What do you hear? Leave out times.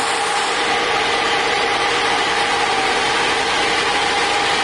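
Truck engine running steadily at idle while the crane truck's loader crane lifts the machine, with a steady hum in its sound.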